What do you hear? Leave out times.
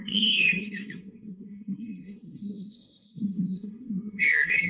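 Common blackbird singing.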